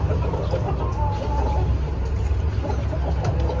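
Chickens clucking in the background, with a drawn-out call about a second in.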